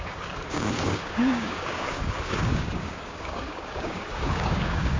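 River water rushing and splashing around the legs of wading anglers, with a brief louder rush about a second in. A low rumble of wind on the microphone grows near the end.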